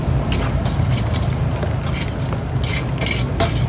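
Stainless steel slotted spoon scraping and clinking against a metal colander as wet greens are scooped out, several short scrapes over a steady low hum.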